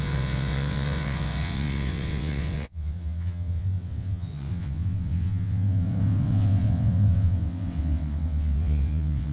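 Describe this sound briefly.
Riding lawn tractor's engine running steadily under mowing load.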